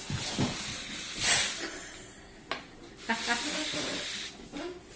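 A short breathy puff about one and a half seconds in, then a brief laugh around the middle, with a few soft taps.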